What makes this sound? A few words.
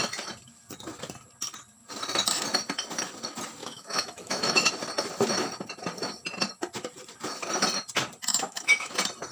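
plastic bottles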